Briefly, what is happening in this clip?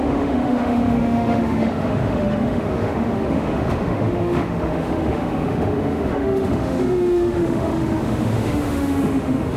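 Electric train running on the Izuhakone Railway Sunzu Line, heard from inside the car.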